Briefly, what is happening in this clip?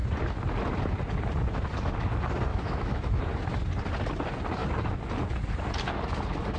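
Mountain bike tyres rolling fast over a dirt and gravel trail under a steady rumble of wind on the microphone, with frequent small clicks and knocks as the bike rattles over bumps and stones.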